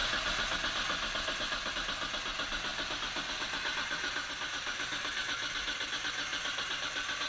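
Nissan RB30DET turbocharged straight-six in an R34 Skyline, just started and idling through its full exhaust with a steady, rapid pulse.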